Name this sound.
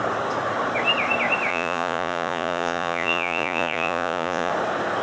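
bird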